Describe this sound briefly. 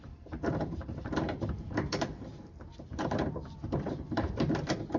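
Irregular runs of metallic clicks, knocks and rattles from a wrench being worked on the drive pulley nut of a GE washer, the pulley shifting as it is turned.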